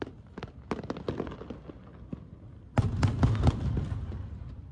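Aerial firework shells bursting in a string of sharp crackling pops. About three seconds in comes a heavier boom with a low rumble as more shells burst at once, then it fades.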